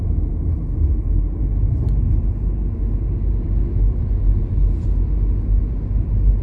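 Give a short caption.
Steady low rumble of a car driving on the interstate: tyre and engine noise, even throughout.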